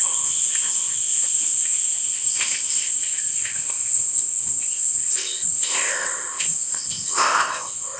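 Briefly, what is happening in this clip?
Insects droning steadily at a high pitch.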